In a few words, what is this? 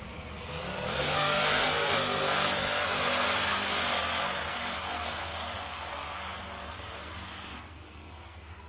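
drag car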